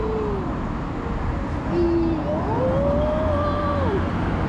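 City street traffic noise, with a few drawn-out gliding tones over it: one held just as it begins, a short lower one about two seconds in, and a longer one that rises and falls from about two and a half to four seconds.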